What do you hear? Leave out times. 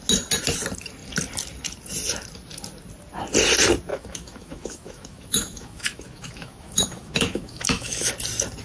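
Close-miked eating sounds: chewing a soft Maggi-noodle-and-milk dessert, with a metal spoon clicking and scraping against a glass dessert cup.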